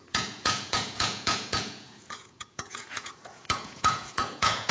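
A steel pry tool tapping and clicking against the vane levers and unison ring of a seized variable-geometry turbocharger: a run of sharp, ringing metallic ticks about four a second, a pause of about two seconds, then the ticks start again. The carbon-fouled vane mechanism is stuck tight where it should move freely.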